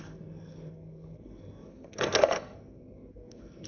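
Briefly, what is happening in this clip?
Hands working a Nespresso capsule coffee machine: a series of sharp plastic clicks and knocks as its lever head and capsule slot are opened and shut.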